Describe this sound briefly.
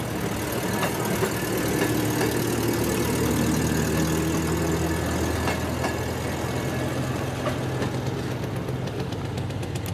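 Locomotive engine running steadily with a low, wavering hum.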